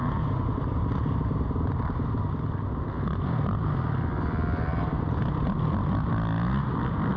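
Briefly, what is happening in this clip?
Dirt bike engines running at speed, the nearest bike loudest, its pitch rising and falling again and again as the throttle opens and closes through the gears, with other dirt bikes revving around it.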